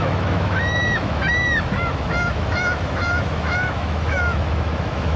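A gull calling: two longer yelping notes about half a second in, then a quicker run of about six shorter ones, over the steady wash of surf.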